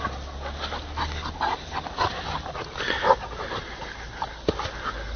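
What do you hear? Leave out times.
A Czechoslovakian Wolfdog and a Bernese Mountain Dog panting while they play-wrestle, with many short, irregular clicks and scuffs from their mouthing and scuffling on the grass.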